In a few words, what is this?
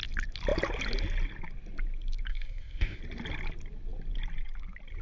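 underwater water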